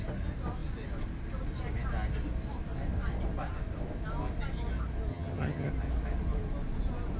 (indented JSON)
{
  "title": "Beitou - inside the Trains",
  "date": "2013-06-14 18:27:00",
  "description": "MRT Train, Sony PCM D50 + Soundman OKM II",
  "latitude": "25.12",
  "longitude": "121.51",
  "altitude": "14",
  "timezone": "Asia/Taipei"
}